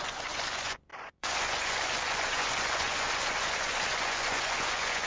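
Audience applauding after a comic punchline, a dense, even clapping with a brief dropout about a second in.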